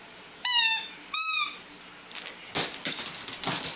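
Pink rubber squeaky ball squeezed twice, about a second in and again half a second later, each squeak a short falling tone. From about two and a half seconds in, a run of clicks and clatter as the dog runs across the hardwood floor after it.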